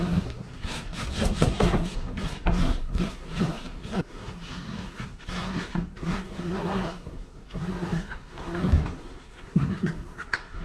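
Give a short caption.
Irregular rubbing and scraping strokes of a tool across paper.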